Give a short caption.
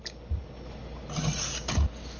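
Kitchen work noises: a few light clicks and knocks and a short rustling stretch over a faint low hum.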